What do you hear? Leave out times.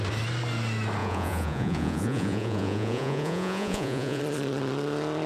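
Citroën DS3 rally car's engine at full power through a gravel bend.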